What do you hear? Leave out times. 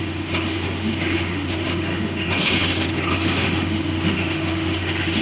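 Hot parboiled rice being spread over beef in a metal pot: a few light scrapes and clicks against the pot, over a steady low hum.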